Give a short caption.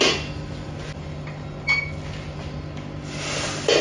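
Stainless-steel cookware being handled.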